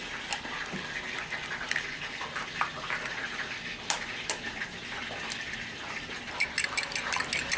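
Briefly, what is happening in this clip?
Eggs being cracked into a glass bowl: scattered light taps and clicks of shell on glass.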